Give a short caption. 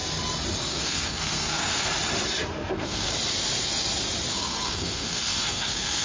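Fiber laser cutting head cutting sheet metal.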